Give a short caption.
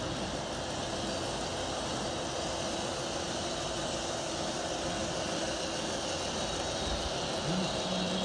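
Model trains running on the layout's tracks: a steady rolling rumble and whir of wheels and electric motors.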